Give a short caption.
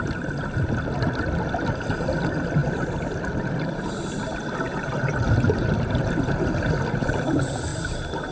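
Scuba regulator breathing heard underwater.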